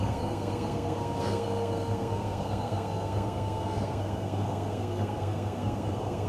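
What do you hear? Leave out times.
Two front-loading washing machines running side by side, with the Miele W5748 winding down from its 1600 rpm final spin.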